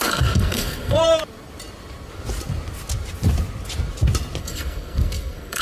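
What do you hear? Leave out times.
Badminton rally: irregular sharp smacks of rackets striking the shuttlecock, with thuds of players' footwork on the court mat.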